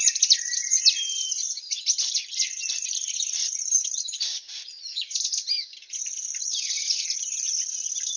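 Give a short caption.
Small birds chirping and calling in quick, overlapping bursts over a steady high insect trill that cuts out briefly a few times.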